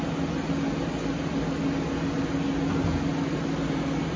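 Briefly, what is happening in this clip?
Mori Seiki ZT 1000Y CNC lathe running at idle with a steady hum.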